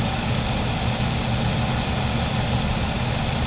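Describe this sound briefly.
Steady low mechanical hum of room background noise.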